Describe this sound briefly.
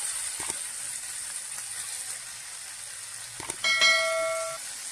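Marinated boneless chicken pieces sizzling in hot oil in a frying pan, the sizzle easing a little as it goes.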